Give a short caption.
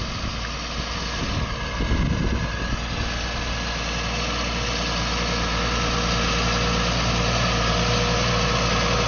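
Claas Arion 610 tractor's six-cylinder diesel engine working under load while pulling a plough, running steadily and growing louder as the tractor passes close.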